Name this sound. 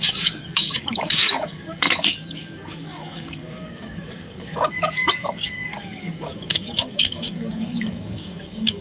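chicken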